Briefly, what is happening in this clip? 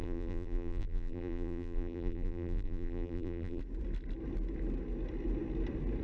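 Loud, steady wind rumble buffeting the microphone of a handlebar-mounted action camera on a road bike in motion, mixed with tyre noise on asphalt.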